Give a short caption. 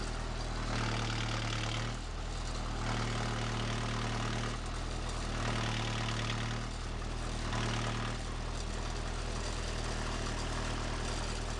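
A 45 hp utility tractor's engine running steadily.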